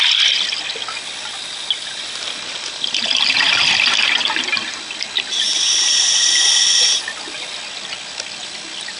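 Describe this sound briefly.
Scuba diver breathing through a regulator underwater: surges of gurgling exhaled bubbles alternate with a steady, slightly whistling hiss from the regulator, two full breaths in all.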